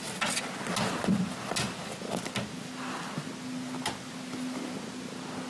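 A cat pawing at a door that stands ajar, its paw and claws against the door and carpet: about half a dozen faint clicks and taps, the loudest about one and a half seconds in, then near silence.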